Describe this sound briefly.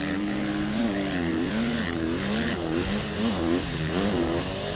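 Motocross bike engine heard from on board, revving up and down as it is ridden around a dirt track, the revs falling off briefly several times as the throttle is closed and reopened.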